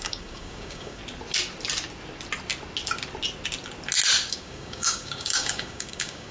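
Snow crab leg shells being cracked and snapped apart by hand: a series of sharp cracks, the loudest cluster about four seconds in.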